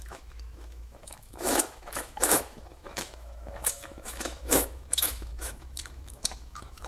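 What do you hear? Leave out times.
A person eating noodle soup close to the microphone: chewing with irregular wet smacks and mouth clicks, and now and then a louder slurp or smack.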